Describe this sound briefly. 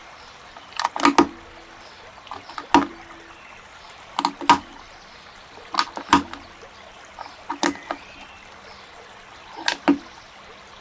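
Plastic building bricks clicking as they are pressed and snapped together.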